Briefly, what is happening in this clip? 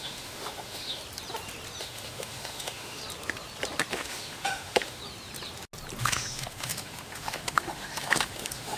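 Chickens clucking, with scattered short clicks and taps.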